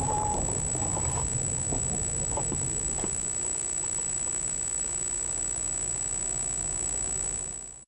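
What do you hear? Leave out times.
Low, steady road and engine rumble inside a moving car, recorded by a dashcam.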